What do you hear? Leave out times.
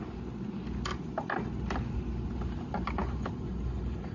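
Metal rings clanking against the pegs and metal bar of a ninja ring-toss obstacle as a climber hangs and moves along it hand over hand: about a dozen sharp, irregularly spaced clinks, some in quick pairs.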